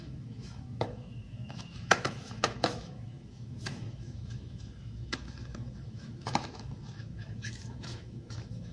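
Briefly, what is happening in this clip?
Handling noise from a smartphone's cardboard retail box and packaging: irregular light taps, clicks and rustles as the pieces are moved about.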